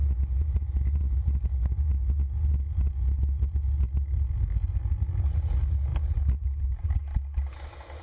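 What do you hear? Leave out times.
Wind rumbling on a bicycle-mounted camera's microphone while riding.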